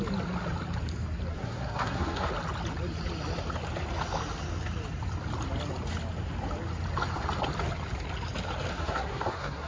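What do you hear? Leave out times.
Steady low hum of a boat engine running, with faint scattered higher sounds over it.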